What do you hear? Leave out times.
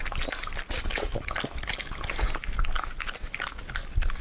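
A dog chewing and biting raw meat, a dense, irregular run of wet smacks and clicks close to the microphone with short pauses.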